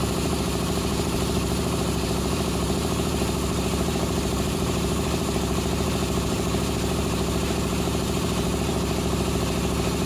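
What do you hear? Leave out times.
Gihon portable electric air compressor, 2.2 kW, running steadily and loudly, at about 93 dB on a sound level meter held close to it.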